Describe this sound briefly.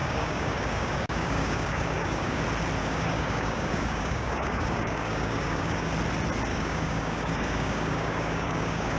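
Legal Eagle ultralight's two-cylinder horizontally opposed engine and propeller running steadily in flight, with heavy rushing wind and propeller noise over the microphone.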